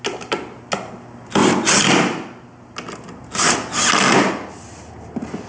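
Cordless drill-driver running in two short bursts, each under a second, driving screws into the pre-drilled holes of a wooden bed-frame strut, with a few light clicks of handling before.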